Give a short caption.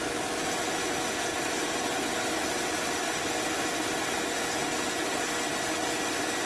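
Bee vacuum's motor running steadily with a constant whine, its hose held to the exposed comb in the wall cavity to suck up honeybees.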